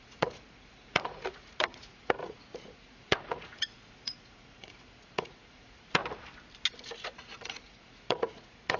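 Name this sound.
knife chopping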